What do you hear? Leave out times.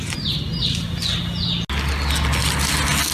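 A bird calling.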